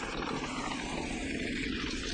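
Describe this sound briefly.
Mountain bike, an e-MTB, riding down a rough trail: a steady rush of wind and tyre noise with many small knocks and rattles from the bike.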